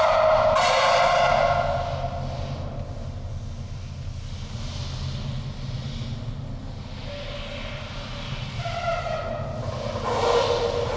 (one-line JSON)
{"title": "playing the great flag pole, Heybeliada", "date": "2010-03-01 17:09:00", "description": "microphones places inside reveal a great echo while playing", "latitude": "40.87", "longitude": "29.09", "altitude": "121", "timezone": "Europe/Tallinn"}